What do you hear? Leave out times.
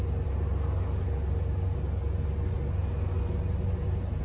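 Volvo B7TL bus's six-cylinder diesel engine working hard under load, heard from inside the moving bus with a heavy low rumble.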